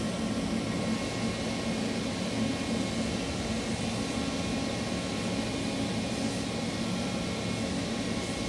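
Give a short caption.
Boeing 777-300ER's GE90-115B turbofan running steadily at ground idle, newly stabilised after a start with an external air starter because the APU is inoperative. It makes a steady rush of jet noise with several steady whining tones in it.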